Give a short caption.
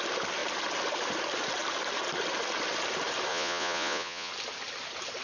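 Mountain stream water cascading down a stepped rock channel, a steady rushing splash.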